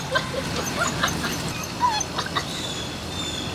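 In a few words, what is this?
puppy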